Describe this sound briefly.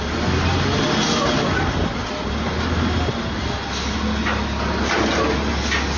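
Autocar garbage truck with a McNeilus front-loader body.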